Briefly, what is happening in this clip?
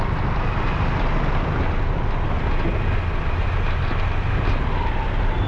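Road traffic running steadily: a continuous rumble of vehicle engines and tyres, with a few faint short higher sounds on top.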